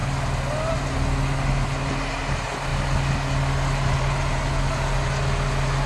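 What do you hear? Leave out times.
Heavy diesel engine of a mobile crane running steadily.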